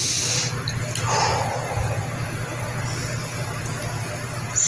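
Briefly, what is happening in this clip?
A man taking slow, deep breaths, heard mainly as two long exhales through pursed lips.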